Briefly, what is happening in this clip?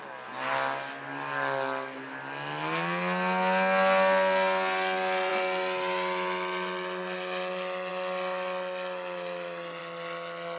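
A 44% scale Yak 54 RC aerobatic plane's DLE-222 four-cylinder two-stroke gas engine, turning a 34x10 propeller, goes up and down in power through 3D manoeuvres.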